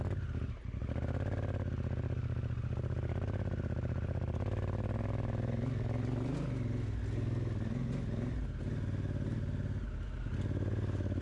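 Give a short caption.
Honda Africa Twin's parallel-twin engine running under way, its pitch and level rising and falling with the throttle, and dropping off briefly a few times as the rider backs off.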